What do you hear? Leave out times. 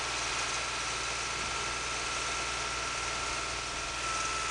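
Renault 110-14 tractor's diesel engine running steadily under load while pulling a plough through a field.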